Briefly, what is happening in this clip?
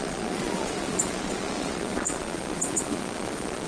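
Steady rush of flowing river water, with short high-pitched ticks coming irregularly throughout and a few low rumbles in the first two-thirds.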